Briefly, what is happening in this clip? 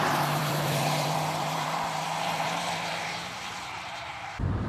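Porsche Taycan Turbo S's electric drive motors whining over tyre noise as the car drives past.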